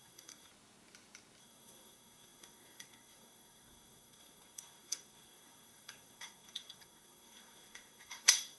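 Scattered light clicks and taps of the hard plastic parts of a 1985 Matchbox Robotech Veritech fighter toy and small tools being handled during disassembly, with one sharper click near the end.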